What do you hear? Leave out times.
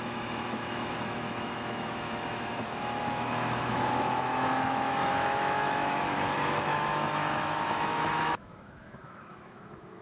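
Acura NSX's mid-mounted V6 engine pulling hard.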